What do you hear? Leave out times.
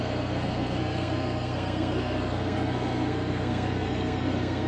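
An engine running steadily at idle: a loud, even, low hum that does not change.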